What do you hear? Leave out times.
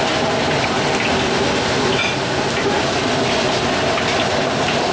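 Battered grouper pieces deep-frying in a wok of hot oil: a steady sizzle with scattered crackles over a constant kitchen hum.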